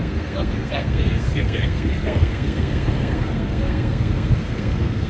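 Busy city street: a steady low rumble of traffic, with passers-by talking, most clearly a second or two in.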